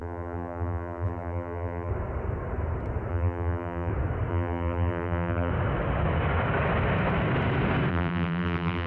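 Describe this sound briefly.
Boeing 747's four jet engines at takeoff power, a deep rumble that grows steadily louder as the jet comes nearer.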